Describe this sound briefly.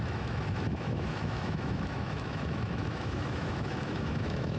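Motorcycle engine running steadily as the bike rides along in traffic, with a constant loud rush of road noise.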